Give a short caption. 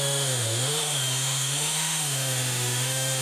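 Chainsaw cutting through a large log at high revs, its engine pitch repeatedly dipping and recovering as the chain bogs in the wood.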